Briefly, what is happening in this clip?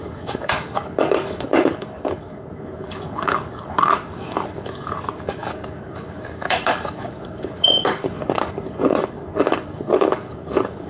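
Hard, brittle edible clay pot being bitten and chewed.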